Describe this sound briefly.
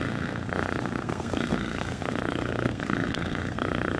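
Young grey-and-white tabby cat purring close up, in regular swells that rise and fall with its breathing.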